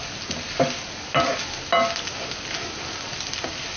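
Basmati rice roasting in ghee in a nonstick pan, stirred with a wooden spatula: a faint steady sizzle with several light knocks of the spatula against the pan.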